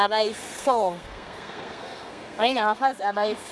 clipping from the original recordings for what became the radio piece LONG WALK abridged